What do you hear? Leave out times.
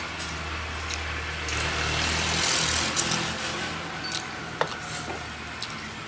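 Fingers mixing rice and curry on steel plates, with scattered small sharp clicks against the metal, over a steady low engine-like rumble that is the loudest sound.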